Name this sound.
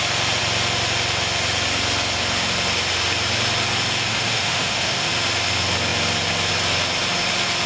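drill press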